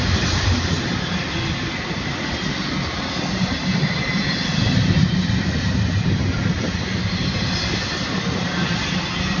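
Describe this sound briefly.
Florida East Coast Railway double-stack intermodal well cars rolling past in a continuous rumble of steel wheels on rail.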